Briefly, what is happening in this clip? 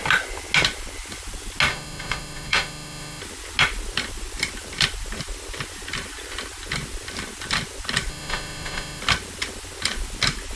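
Ratchet clicking as a loosened crankcase bolt is spun out.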